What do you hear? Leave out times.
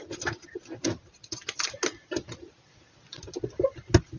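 A square of gold foil-backed paper being creased and folded by hand.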